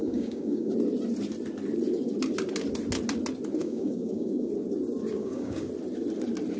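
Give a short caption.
A flock of domestic pigeons cooing steadily, many birds' coos overlapping into one continuous low sound.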